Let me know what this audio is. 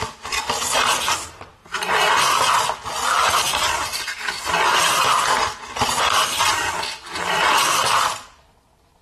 Sound effects > Objects / House appliances
250726 - Vacuum cleaner - Philips PowerPro 7000 series - head on floor (silent vaccuming) (head brush up) 2
Subject : A sound from my pack of my brand spanking new Philips PowerPro 7000 series vacuum cleaner. Date YMD : 2025 July 26 Location : Albi 81000 Tarn Occitanie France. Sennheiser MKE600 with P48, no filter. Weather : Processing : Trimmed and normalised in Audacity.
Vacum, Shotgun-mic, cleaner, MKE-600, 7000, MKE600, vacuum, Single-mic-mono, aspirateur, FR-AV2, Powerpro-7000-series, Tascam, Sennheiser, Shotgun-microphone, Hypercardioid, Powerpro, vacuum-cleaner